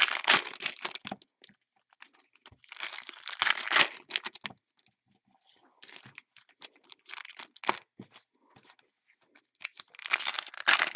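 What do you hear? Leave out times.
Plastic wrapping crinkling and tearing as a sealed box of 2014 Select football cards is opened by hand.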